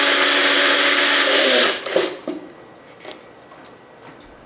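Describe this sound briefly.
Cordless drill driving a screw through a metal bracket into a molly bolt in drywall.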